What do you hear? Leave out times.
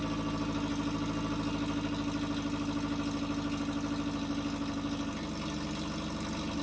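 1969 Ford Capri's engine idling steadily.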